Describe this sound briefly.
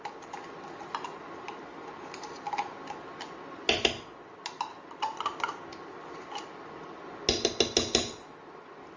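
Metal spoon clinking and knocking against a non-stick frying pan while tomato paste is scraped off it into the sauce. The sharp clinks come singly and in quick runs.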